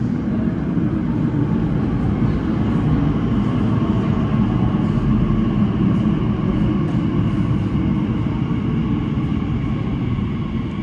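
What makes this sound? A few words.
train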